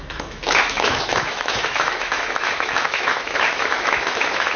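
Audience applause: many people clapping, starting suddenly under a second in and going on steadily.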